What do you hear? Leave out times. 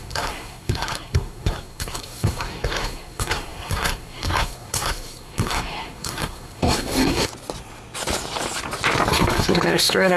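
A few sharp clicks as a paint tube is handled and squeezed.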